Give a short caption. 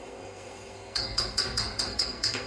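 Wire whisk clicking against the side of a stainless steel mixing bowl.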